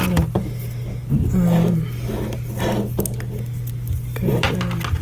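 Soft clicks and rustling of a coiled cable being handled as its twist tie is untwisted, over a low steady hum. A faint voice murmurs about one and a half seconds in.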